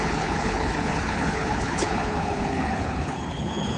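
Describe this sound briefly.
South Western Railway electric multiple-unit train moving slowly along the platform, with a steady rumble of wheels and running gear.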